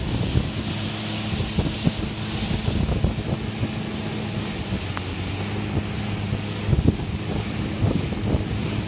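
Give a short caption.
Outboard motors running steadily at cruising speed, a constant engine hum, over the rush of the boat's wake and wind buffeting the microphone in irregular gusts.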